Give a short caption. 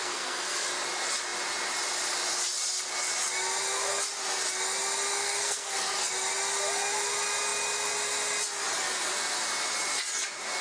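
ETA 0428 900-watt upright vacuum cleaner running steadily, with a constant high whine.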